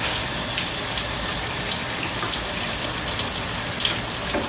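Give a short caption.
Kitchen tap running steadily in a thin stream into a stainless steel sink, with a few light clicks and taps now and then.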